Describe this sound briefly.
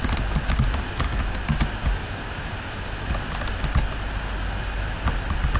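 Typing on a computer keyboard.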